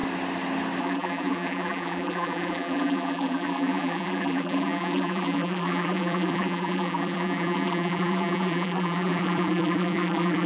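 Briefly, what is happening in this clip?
Engines of a catamaran marine survey vessel running with a steady low drone of several held tones, growing steadily louder as the ship draws close.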